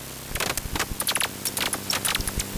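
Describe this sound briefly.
Rapid, irregular clicking and clattering over a faint, steady low hum.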